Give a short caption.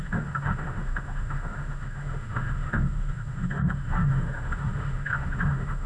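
Steady low rumble of wind and water around a small fishing boat on open, choppy water, with a few short knocks scattered through it.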